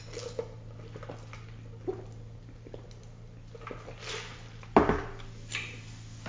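A lidded paper soda cup with a straw is handled: a sip through the straw and small clicks and rattles, then the cup is set down on the table with a thump just after four and a half seconds in.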